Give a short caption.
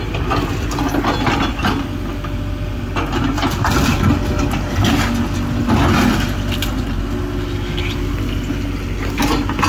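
Mini excavator's diesel engine running and working hard while it demolishes a building, with irregular crashes and clatters of breaking debris and sheet metal.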